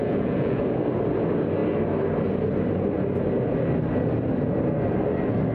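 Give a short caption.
Bombardier CRJ-200 regional jet landing and rolling out on the runway, its rear-mounted General Electric CF34 turbofans making a steady jet roar. A thin engine whine slowly drops in pitch.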